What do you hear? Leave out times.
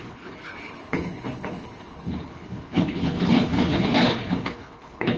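Stanley knife blade cutting into plasterboard along a spirit level held as a straight edge: a series of irregular scraping strokes with a few sharp clicks.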